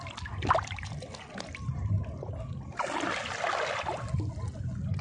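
Shallow water splashing and trickling, with a brief sharp sound about a second in and a louder rush of water lasting about a second past the middle.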